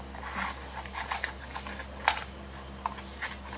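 A paper cup's bottom being pierced and a hole worked through it: a sharp click at the start, then scattered crackles and scrapes of the paper, with one louder snap a little before two seconds in.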